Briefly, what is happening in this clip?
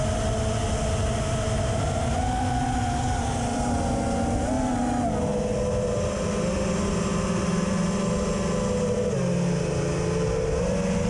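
FPV quadcopter's four EMAX RSII 2206 2700KV brushless motors and propellers whining in flight, the pitch shifting up and down with the throttle, over a steady low rumble.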